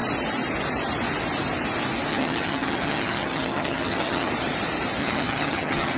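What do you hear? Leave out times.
Waterfall.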